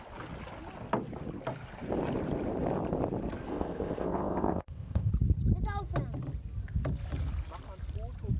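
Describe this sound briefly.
Wind on the microphone and water lapping around canoes on open water, with faint, indistinct voices.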